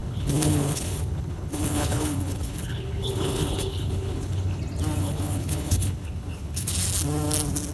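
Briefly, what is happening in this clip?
A bumblebee buzzing in short, repeated bursts as it flies from flower to flower.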